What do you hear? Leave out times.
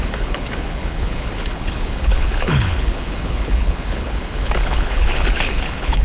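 Water lapping and trickling against a plastic sit-on-top kayak hull over a steady low rumble, with scattered small clicks and knocks.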